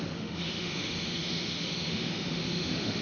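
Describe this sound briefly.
Large engine running steadily.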